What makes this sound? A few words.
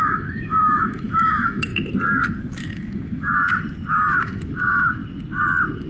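crow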